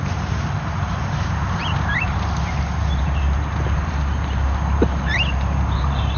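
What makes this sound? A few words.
myna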